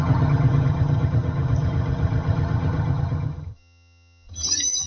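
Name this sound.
cow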